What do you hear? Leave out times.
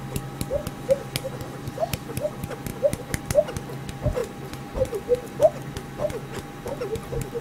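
ASMR mouth sounds close to a condenser microphone: a rapid, irregular run of tongue clicks and small pitched lip pops, made to imitate nature sounds.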